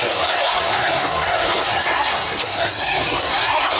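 Basketball dribbled on a hardwood court during live play, with a few sharp bounces in the first second or so, over the voices of the arena crowd.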